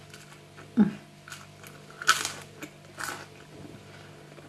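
A person biting and chewing crunchy toast and crackers, with crisp crunches about two and three seconds in. A short, low sound falling in pitch comes about a second in and is the loudest moment.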